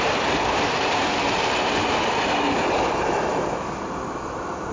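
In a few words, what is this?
freight train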